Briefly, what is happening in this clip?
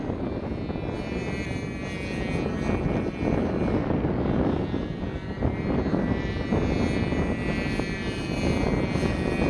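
Radio-controlled model aeroplane flying overhead: its motor and propeller give a whine that rises and falls in pitch as it is throttled and passes by, over a steady rushing noise.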